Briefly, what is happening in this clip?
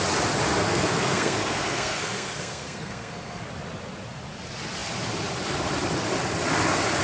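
Black Sea waves breaking on the shore.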